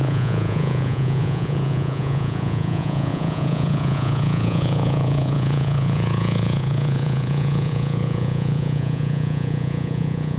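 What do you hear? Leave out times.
Motor engine running close by.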